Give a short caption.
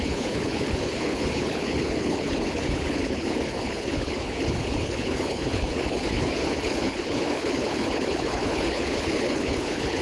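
Ocean surf breaking along a sandy beach: a steady, even roar with no pauses.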